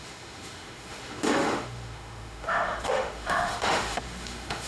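Knife work and hands handling raw pork on a wooden cutting board, with a scrape, then several sharp knocks around the middle as a piece of meat is moved into a metal tray. Short bark-like calls sound in the background a few times.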